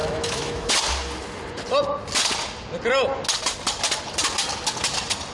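Rifle drill: hands slapping and gripping wooden-stocked rifles and the rifles being clacked into position by a squad in unison. The sharp clacks come in quick clusters throughout, with a short shouted call or two between them.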